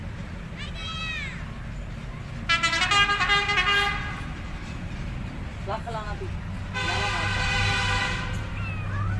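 Two long honks of a vehicle horn, starting about two and a half and about six and a half seconds in, each held for over a second. A short rising-and-falling call comes about half a second in, over a steady low rumble.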